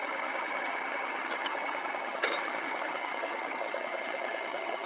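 Steady engine running noise from a diesel truck idling, with a few short clicks, the sharpest about two and a half seconds in.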